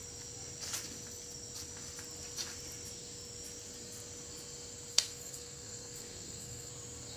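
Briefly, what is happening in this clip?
Steady high-pitched chirring of insects, with a faint steady hum underneath.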